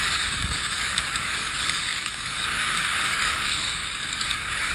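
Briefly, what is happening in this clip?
Tornado catamaran's hull racing through choppy water: a steady rush of water and spray.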